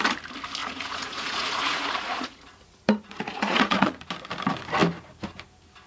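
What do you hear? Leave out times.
Hard plastic knocks and clatters from a fishing bait bucket as frozen fish are laid in its bait tray over hot water and the lid is pressed on.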